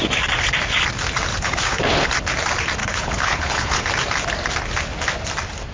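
Open mission-control audio loop between call-outs: a steady low hum and hiss with faint clicks, and one loud thump about one and a half seconds in.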